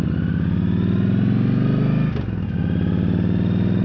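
Motorcycle engine accelerating under way, heard from a helmet-mounted camera. The engine note climbs, dips briefly about two and a half seconds in at an upshift, then climbs again.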